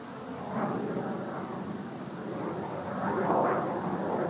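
Jet fighter engine noise, plausibly a MiG-29's twin Klimov turbofans: a rushing noise with no clear pitch that swells about a second in and again, louder, about three and a half seconds in.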